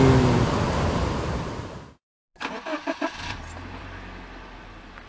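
Mountain stream rushing loudly, cut off sharply about one and a half seconds in; after the cut, a much quieter steady low hum with a few short clicks.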